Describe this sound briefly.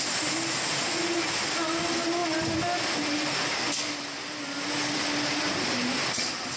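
A Jinjun two-layer extrusion blow molding machine running, with a steady loud hiss of machinery and air.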